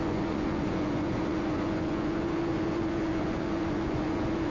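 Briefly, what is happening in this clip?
BMW S1000RR's inline-four engine holding a steady highway cruise, with wind rushing over the helmet-mounted microphone.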